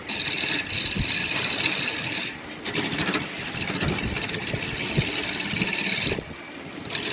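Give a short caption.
Wood lathe running while a hand-held turning tool cuts a spinning glued-up wooden cylinder, a continuous rough scraping with irregular rattles.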